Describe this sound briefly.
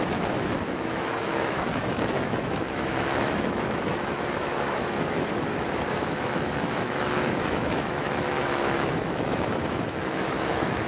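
Powered parachute's engine and propeller running in flight, its pitch sagging and rising in slow swells several times as the throttle is worked, under heavy wind noise on the microphone.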